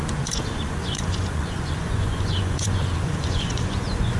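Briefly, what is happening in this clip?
Locking pliers and steel chain clicking and clinking a few times as a cut link of a tire chain is squeezed shut, over a steady low rumble.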